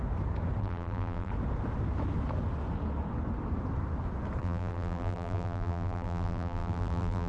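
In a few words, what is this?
crossing bell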